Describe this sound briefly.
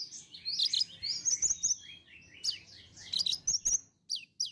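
Kolibri ninja sunbird singing in a fast, unbroken run of high chirps, twitters and trills.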